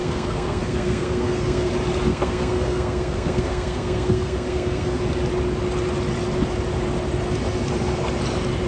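Boat engine running steadily, with one constant hum over a low rumble, mixed with wind noise on the microphone.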